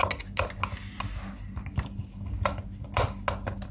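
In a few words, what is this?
plastic housing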